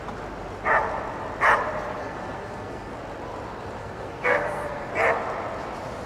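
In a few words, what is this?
dog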